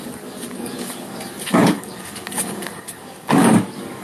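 Two short, loud rustling scrapes about two seconds apart, from a handheld phone being moved and handled close to its microphone, over a low steady background.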